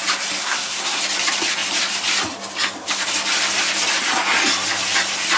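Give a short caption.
Wet sponge rubbing and scrubbing over a greasy painted kitchen wall, washing it down with detergent solution before painting, in uneven strokes.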